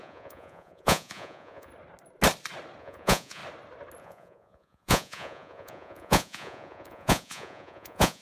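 AR-15 rifle firing eight single shots in slow, aimed succession, about one a second with a longer pause in the middle, each followed by a trailing echo.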